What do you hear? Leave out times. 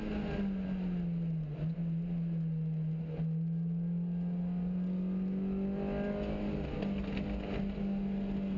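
Car engine heard from inside the cabin at speed on a track, over steady road rumble.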